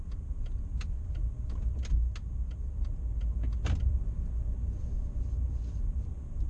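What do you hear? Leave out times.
Minivan's engine and road noise heard inside the cabin while it drives through a parking lot: a steady low rumble.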